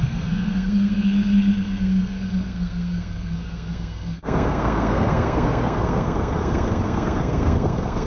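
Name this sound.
paramotor engine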